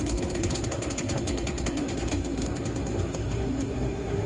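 Food sizzling in a hot stainless steel pan as jarred fettuccine sauce is poured in: a fast crackling that is dense for the first half and thins out, with a few more crackles near the end.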